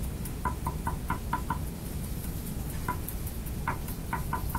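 Kitchen knife mincing garlic on a thick wooden chopping board: light, quick taps of the blade on the wood, in two short runs of about half a dozen chops each with a single chop between them.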